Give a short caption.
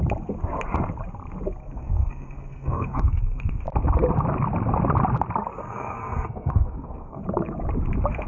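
Scuba diver breathing through a regulator underwater.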